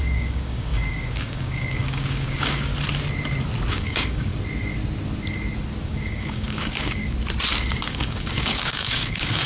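Skunk walking over dry leaves and debris: scattered crackles and rustles, busiest a couple of seconds before the end as it passes close.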